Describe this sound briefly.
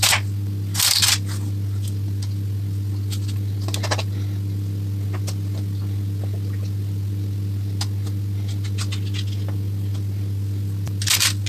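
Scattered scrapes, taps and rustles of food preparation on a worktop: a wooden rolling pin on dough and a spatula spreading mashed potato filling over dough on baking paper.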